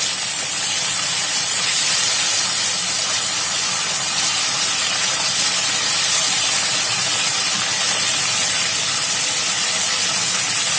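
Beef short ribs sizzling steadily in hot oil in a wok as they are seared and turned over with tongs.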